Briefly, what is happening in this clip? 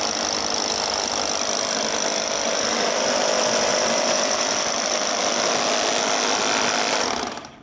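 Rotary hammer drill with a core bit running steadily as it bores through a wall.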